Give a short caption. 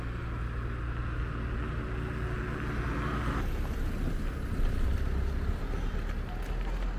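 Road traffic: a motor vehicle's engine running steadily.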